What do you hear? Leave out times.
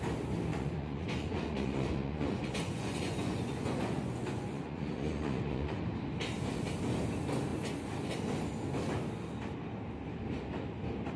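R46 New York City subway cars passing steadily on elevated track, a continuous heavy rumble of wheels and trucks with repeated clicks as the wheels cross rail joints.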